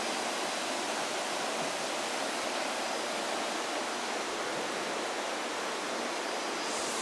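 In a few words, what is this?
noise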